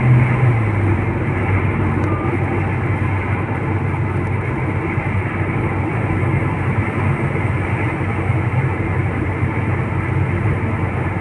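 Road vehicle running steadily, a constant rumble of engine and road noise. The low engine note drops slightly about half a second in, then holds steady.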